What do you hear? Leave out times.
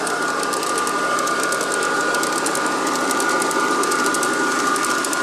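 LGB garden-scale model of a DB class 220 diesel locomotive running along the track with its short freight train.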